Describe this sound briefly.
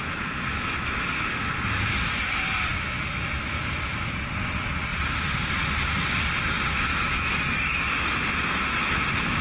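Air rushing over a GoPro carried in paraglider flight.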